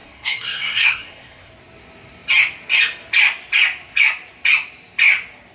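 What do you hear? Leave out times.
Alexandrine parakeet calling.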